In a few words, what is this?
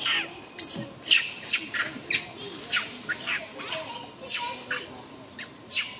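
animal calls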